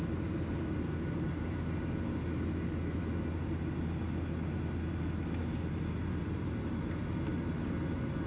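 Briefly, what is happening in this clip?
Steady low drone inside the cabin of a Boeing 737-800 in flight, from its CFM56-7B turbofan engines and the airflow over the fuselage, heard from a window seat over the wing. A few faint steady whine tones sit above the drone.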